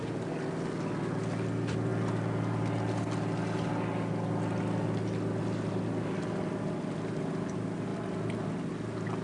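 Floatplane's propeller engine droning steadily overhead as it climbs away after takeoff from the lake, easing off slightly near the end.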